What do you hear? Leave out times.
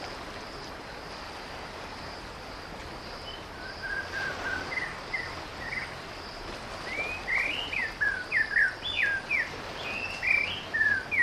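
Small birds chirping and twittering in quick, overlapping calls over a steady high trill of insects.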